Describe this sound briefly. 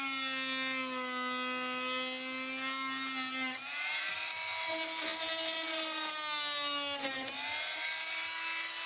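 Oscillating multi-tool with a metal-cutting blade running as it cuts away a reinforcing wood block behind fibreglass. It makes a steady high buzz whose pitch dips and recovers several times as the blade bites.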